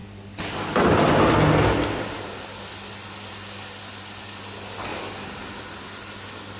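WEGOMA WSA4V four-head PVC window welding machine starting its cycle: a loud burst of compressed-air hiss about half a second in, lasting about a second as its pneumatic clamps and heads move, with a fainter air release a few seconds later over a steady machine hum.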